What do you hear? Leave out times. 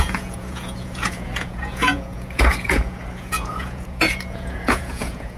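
A hand tool striking and shifting broken concrete rubble and stones: a dozen or so irregular sharp clinks and knocks.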